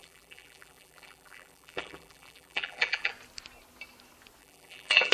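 Kitchenware clinking: a few light knocks as a spoon is laid on a spoon rest, then louder, ringing clinks near the end as a glass lid meets a stoneware pot.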